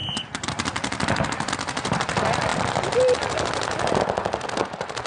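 A short high beep at the very start, then paintball markers firing in rapid, overlapping strings of shots as the point breaks out.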